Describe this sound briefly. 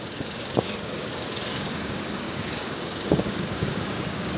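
Steady outdoor background noise with a low hum and wind on the microphone.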